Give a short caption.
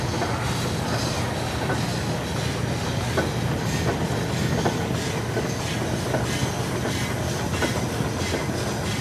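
Case steam traction engine running, with a steady low hum and its exhaust chuffing in an even rhythm.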